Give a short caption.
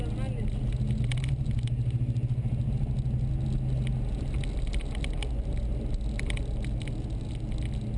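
Car driving slowly through town streets, heard inside the cabin: a steady low engine and road rumble, with faint voices over it.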